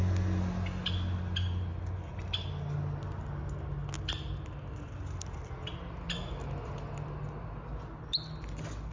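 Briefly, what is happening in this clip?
A parrotlet's beak clicking and crunching as it picks crushed chili flakes and seeds off a bare palm.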